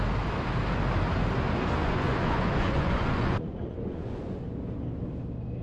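Wind buffeting the microphone and water rushing past a moving motor boat, with a low engine hum underneath. The noise drops suddenly to a quieter level about three and a half seconds in.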